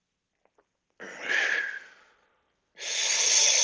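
A man breathing deeply and audibly: a short breath a little over a second in, then a longer, louder one from about three seconds in.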